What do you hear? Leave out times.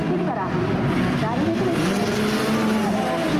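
Several Formula Regional single-seater race car engines running together, their pitches rising and falling as the cars rev and go by.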